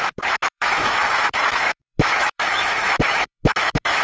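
Audience applauding, a steady clapping hiss that keeps cutting out completely for split seconds, as if the recording is dropping out.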